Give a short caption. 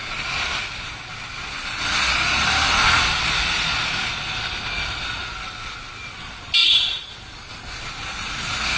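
Yamaha R15 V3's single-cylinder engine running as the bike rides off at low speed, with wind noise.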